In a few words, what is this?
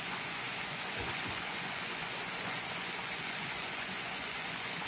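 stream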